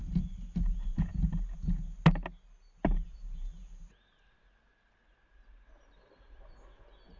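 A hooked bowfin fighting at the side of a plastic fishing kayak. First comes a run of irregular knocks and thumps with two sharp clicks, then a quieter stretch, then a sudden loud splash near the end as the fish thrashes at the surface.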